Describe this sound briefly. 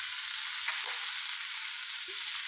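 Banana yogurt batter deep-frying in a pan of hot oil: a steady high sizzle.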